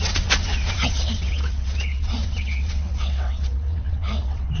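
A steady low outdoor rumble with a few faint, short animal calls scattered through it, and some brief rustling near the start.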